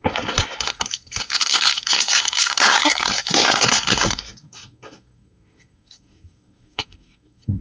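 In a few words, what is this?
card pack wrapper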